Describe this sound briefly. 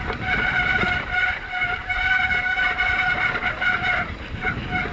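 Mountain bike ridden fast on a dirt singletrack: wind on the microphone, tyre rumble and rattles of the bike, with a steady high whine from the bike that comes and goes.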